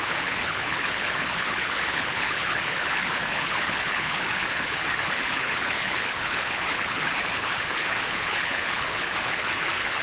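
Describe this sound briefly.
Shallow mountain river running over stones: a steady, even rush of flowing water.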